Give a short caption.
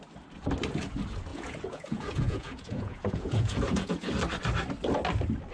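Small fishing boat at sea: water slapping the hull and wind rumble, with irregular knocks and clatter on deck.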